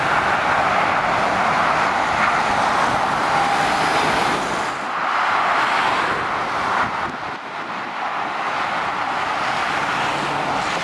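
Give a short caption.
Motorway traffic passing below a bridge: heavy lorries and vans going by at speed, a steady noise of tyres on the road and diesel engines.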